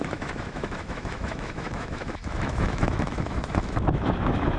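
Wind blowing across the microphone: a steady rumbling rush with a dense crackle running through it.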